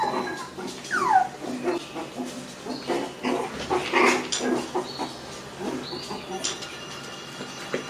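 Six-week-old poodle puppies whimpering and yelping, with two falling cries in the first second and a half, among scuffling and light knocks.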